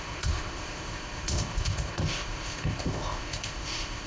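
Computer keyboard keystrokes: a handful of separate key presses at an irregular pace, three of them louder, as a line of code is edited.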